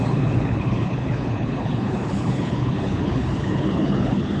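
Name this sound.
subway train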